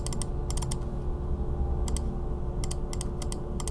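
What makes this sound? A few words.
computer keyboard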